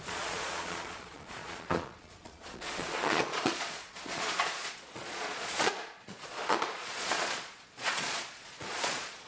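Cardboard shipping carton and plastic air-pillow packing crinkling, rustling and scraping as an inner guitar box is pulled out of it, with many irregular sharp crackles.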